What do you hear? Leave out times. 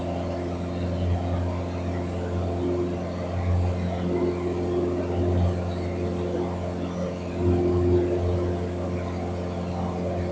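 Piper PA-28 Warrior light aircraft's four-cylinder piston engine and propeller droning steadily in cruise, heard inside the cabin.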